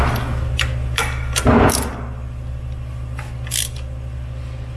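Socket ratchet handled against a Ural motorcycle's gearbox while snugging down the gearbox dipstick plug: two sharp metal knocks, at the start and about two seconds in, and a few sparse ratchet clicks.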